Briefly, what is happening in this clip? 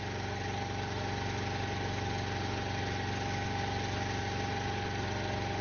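Pressure washer running: a steady motor-and-pump hum with a constant whine under the hiss of the lance's water jet spraying concrete and brick.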